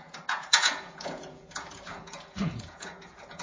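Irregular metallic clicks and taps as M10 cap-head bolts with spring washers are handled and started by hand into the bevel box's aluminium casting through its steel bracket. The sharpest click comes just under a second in.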